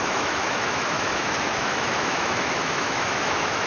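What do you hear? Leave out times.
Steady rain falling, an even hiss without a break.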